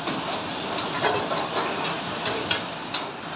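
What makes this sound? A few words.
ladle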